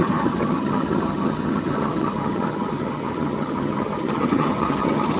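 Mammotion LUBA 2 battery-electric robot lawn mower running steadily as it drives and cuts short grass.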